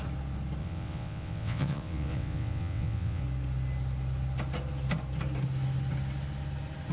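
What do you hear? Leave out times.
CAT 307E2 mini excavator's diesel engine running steadily under digging work, its note dipping and rising a few times. Frequent short knocks and clanks are scattered through it.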